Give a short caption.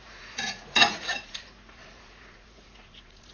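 Kitchen knife clinking and scraping against a glass dish while cutting a baked quiche into portions. The sound comes in several bursts of sharp clinks, some with a brief ring, separated by short pauses.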